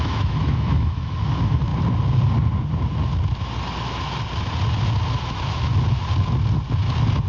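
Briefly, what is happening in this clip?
Great horned owl hooting.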